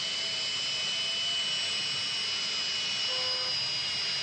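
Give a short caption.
Jet car's turbine engine running.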